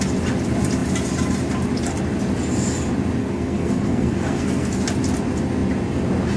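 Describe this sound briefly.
Steady low hum of a laboratory fume hood's ventilation fan, with faint scattered clicks and clinks of glassware being handled.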